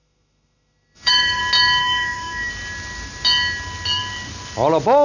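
Silence, then a bell struck in two pairs, ding-ding and again ding-ding, each stroke ringing on and fading, over faint hiss from an old recording. Near the end a man starts calling out.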